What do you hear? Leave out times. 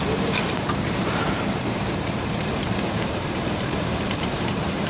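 Flames burning in a Gozney Dome pizza oven: a steady low rush with a few faint crackles.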